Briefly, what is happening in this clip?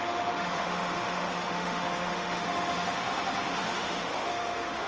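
Caterpillar 972H wheel loader's Cat C11 diesel engine idling steadily.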